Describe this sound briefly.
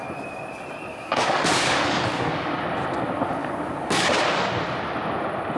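Fireworks display.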